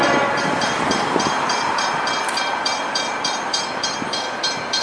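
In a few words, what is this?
train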